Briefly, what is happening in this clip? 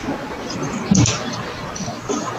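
A few faint clicks over quiet room tone.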